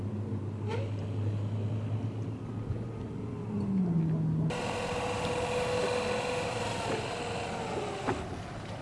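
Electric motor and propeller of the eLazair ultralight seaplane running as it taxis on the water: a steady low hum whose pitch slides down about three and a half seconds in, then, after a sudden change about four and a half seconds in, a steady whine with a hiss over it that eases off near the end.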